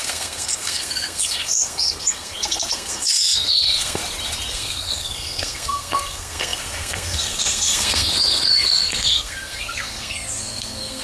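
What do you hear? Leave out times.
Forest birds chirping and calling, with busy runs of quick high twitters and trills that come and go, over scattered low thumps.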